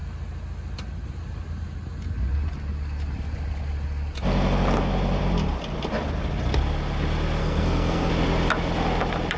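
Narrowboat's diesel engine running steadily, a low hum with a deep throb. About halfway through it becomes louder, with more rushing noise over it, and a sharp click sounds near the end.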